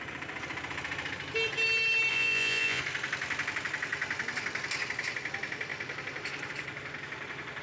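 Street traffic: a vehicle engine running with a fast, even pulsing beat, and a vehicle horn sounding once, for about a second and a half, a little after a second in. The horn is the loudest sound.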